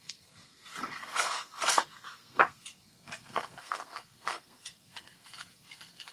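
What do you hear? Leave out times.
Scissors cutting across a sheet of printed paper in short, irregular snips, with the paper rustling as it is handled.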